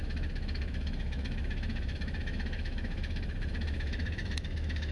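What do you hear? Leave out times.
Fishing boat's engine running steadily, a constant low drone under a steady hiss.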